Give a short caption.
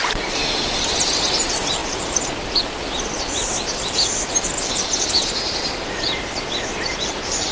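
Nature ambience.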